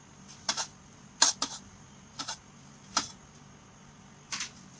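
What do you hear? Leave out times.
Irregular sharp clicks and taps, more than a dozen, from a metal palette knife knocking against the cake board and cream bowl while whipped cream is smoothed over a cake. A faint steady low hum runs underneath.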